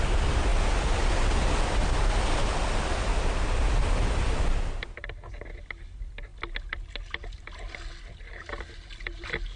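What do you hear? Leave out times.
Sea surf washing over a rocky shore: a loud, steady rushing with a heavy low rumble.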